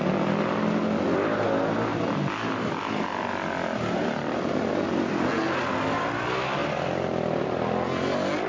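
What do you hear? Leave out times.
Dirt bike engines revving up and down as the motorcycles ride through a shallow stream, over the splash of water.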